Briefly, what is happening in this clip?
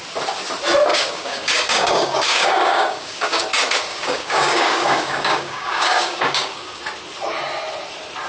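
Car headlight units of hard plastic being picked up and handled on a wooden table: scattered clicks and knocks, with rustling between them.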